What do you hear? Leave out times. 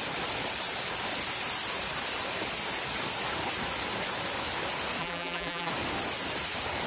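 Helicopter flying, heard from inside the cabin: a loud, steady, even noise from the engines and rotor that does not change.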